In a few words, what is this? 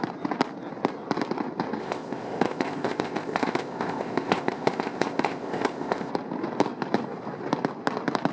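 fireworks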